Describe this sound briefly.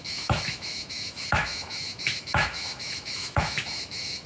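Axe blows knocking a wooden stake into the ground.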